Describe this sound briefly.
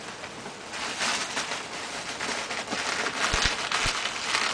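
Plastic bubble wrap crinkling and rustling as it is pulled and bunched by hand off a wrapped clock.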